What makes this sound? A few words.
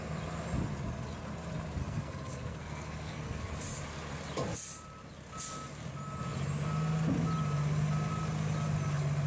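truck engine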